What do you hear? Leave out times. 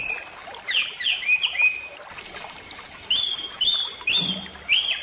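Small songbirds singing in quick succession: rapid high chirps, trills and short sliding whistles.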